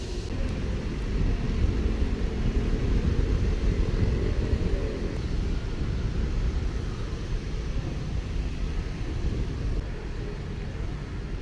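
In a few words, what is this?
traffic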